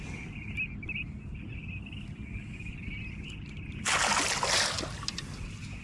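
A small crappie released back into the lake: one splash about four seconds in, lasting about a second, over a steady low rumble.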